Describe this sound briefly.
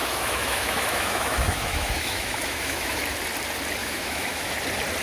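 River water rushing steadily over rocks in shallow rapids.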